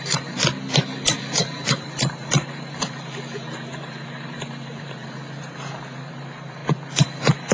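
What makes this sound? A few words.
wood chopping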